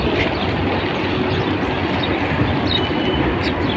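Steady outdoor background noise, a mix of wind and distant traffic, with a few faint high chirps.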